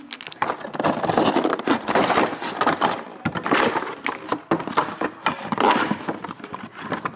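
Close handling noise of cardboard trading-card boxes being moved and set down on a table: continuous rustling and scraping with many sharp knocks.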